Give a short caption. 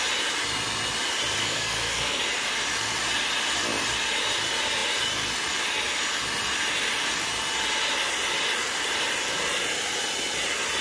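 Electric mixer running steadily, with no change in speed.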